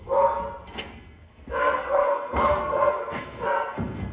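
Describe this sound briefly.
A dog barking in drawn-out, howl-like barks, in several bouts.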